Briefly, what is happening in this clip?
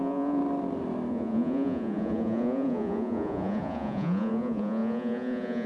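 Racing car engines running hard, their pitch rising and falling as the cars accelerate and back off through the turns.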